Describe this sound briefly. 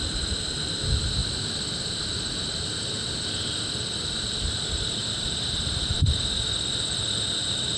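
Steady, high-pitched chorus of meadow insects. There are a few low thumps on the microphone.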